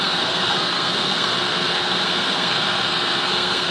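Soldering fume extractor fan running steadily, an even hiss of moving air.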